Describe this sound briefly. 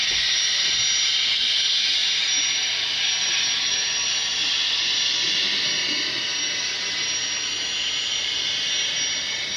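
Sound-equipped HO-scale model of the Union Pacific 8500-class gas-turbine locomotive giving out its turbine sound.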